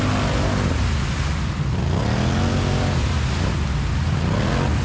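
ATV engine running and revving, its pitch rising and falling a few times over a steady low rumble.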